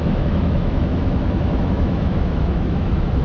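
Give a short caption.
Cab-interior sound of a Scania R580's 16-litre V8 diesel truck engine running steadily at cruise, a constant low drone with tyre and road noise over it and no change in pitch or level.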